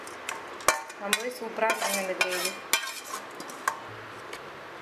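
A metal spoon scraping fried shallots and tomatoes out of a stainless-steel pan into a steel mixer-grinder jar, with a few sharp knocks of metal on metal.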